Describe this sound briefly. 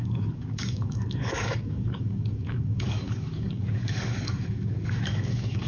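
Close-up chewing of red potatoes in sauce, with many small scattered mouth clicks over a steady low hum.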